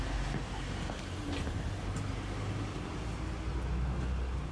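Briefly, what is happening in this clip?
Footsteps on paving slabs, a few scattered light clicks, over a low steady rumble.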